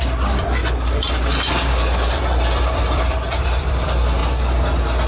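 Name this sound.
machinery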